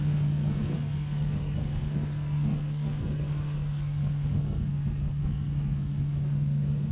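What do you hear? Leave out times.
Inboard engine of a small lobster boat throttling up.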